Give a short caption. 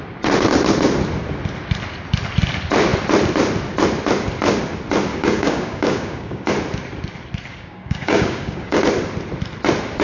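Jorge CB17 Dragon compound firework cake firing: rapid, irregular volleys of sharp shots launching and bursting, with a couple of brief lulls between volleys.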